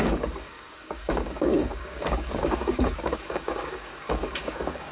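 Footsteps on a tiled floor, with scattered knocks and rustles of handling, about one sharp knock a second.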